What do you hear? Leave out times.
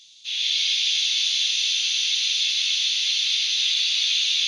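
Wheeltappers DCC sound decoder in a Model Rail J70 tram locomotive, playing a steam engine at rest through a sugarcube speaker: a steady, thin hiss of simmering steam with no low end.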